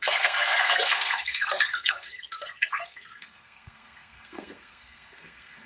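Water splashing over nettle leaves in a plastic colander at a kitchen sink, starting suddenly as a steady rush, then breaking up into scattered splashes and drips that die away after about three seconds.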